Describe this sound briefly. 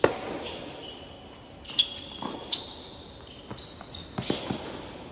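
Tennis rally on a hard court.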